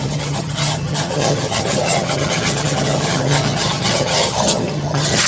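A fingertip dragging softly across soft pastel on paper, blending the chalky layers. It makes a steady, scratchy rubbing hiss that grows louder briefly near the end.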